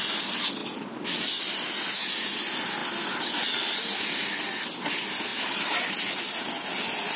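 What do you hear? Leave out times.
Small 775 DC motor spinning a blue cylindrical bit held against sandpaper: a steady, high abrasive grinding hiss as the bit is worn down, with a few brief breaks where it comes off the paper.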